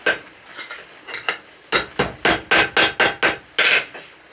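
Blacksmith's hand hammer striking a steel bar on an anvil: one blow, a few light clinks, then a quick run of about eight blows at roughly four a second, the last one ringing briefly.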